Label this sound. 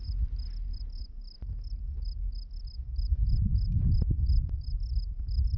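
insect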